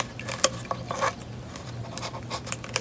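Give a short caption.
Double-sided tape being pulled off its roll and pressed around a cardboard paper-towel tube: scattered small ticks, crackles and scratchy rustles of tape and cardboard handling.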